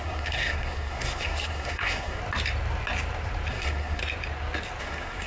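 Stone pestle (ulekan) crushing whole chilies, shallots and garlic in a cobek mortar: scattered sharp knocks and cracks of stone on stone, a few at a time, the loudest three near the middle. This is the start of grinding the sambal, with the ingredients still whole.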